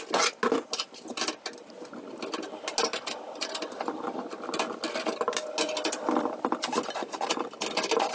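Phillips screwdriver backing screws out of a computer case's steel back panel to free the case fan: irregular small clicks and metal scrapes, with faint squeaking from about three and a half seconds in.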